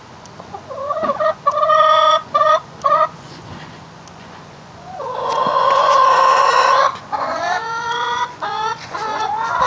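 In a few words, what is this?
chicken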